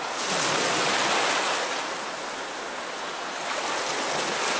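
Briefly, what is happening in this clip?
Sea waves washing ashore, each breaking and swelling into a rush of surf.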